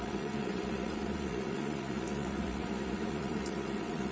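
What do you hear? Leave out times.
Cormak Z5020 Vario 1100 W drill press motor and spindle running with a steady hum.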